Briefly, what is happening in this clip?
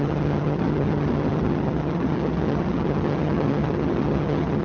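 Loud, steady rush of wind over the microphone of a camera on a moving motorcycle at road speed, with the engine and tyre noise running beneath it.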